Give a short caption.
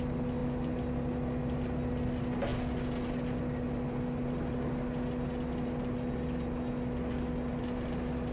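Engine of an Alexander ALX400 double-decker bus, heard from the back seats of the lower deck while the bus is under way. A steady hum runs over a deep low rumble.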